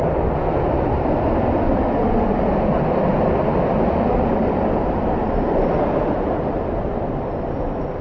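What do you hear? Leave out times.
Stream water rushing over rocks.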